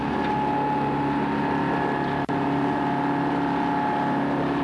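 A sailing yacht's auxiliary engine running steadily under way, with a brief click and dropout about halfway through.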